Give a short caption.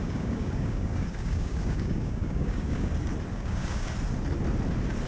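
Wind rumbling loudly on an action camera's microphone while skiing downhill, mixed with the hiss of skis sliding and carving on packed snow, brighter on a couple of turns.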